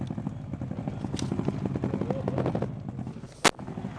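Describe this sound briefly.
Rally car engine idling steadily.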